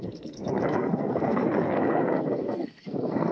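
Wind rushing over the microphone of a camera riding in a moving vehicle, a loud, steady roar that dips briefly just before the three-second mark. A quick run of high chirps sounds in the first second.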